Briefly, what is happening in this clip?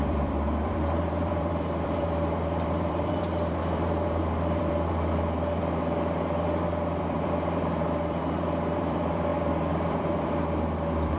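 Bobcat 430ZHS mini excavator's diesel engine running steadily under digging load, heard from the operator's cab, with a steady whine over the engine hum.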